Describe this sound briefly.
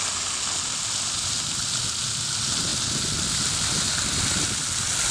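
Park fountain spray falling back into the pond: a steady, dense hiss like heavy rain, picked up close by a camera's built-in microphone.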